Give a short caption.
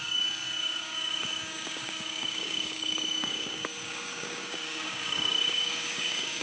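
Swift 16 RC helicopter spooling up.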